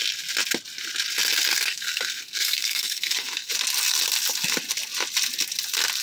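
Clear plastic wrapping crinkling and tearing as it is pulled apart by hand, a continuous run of irregular crackles and rustles.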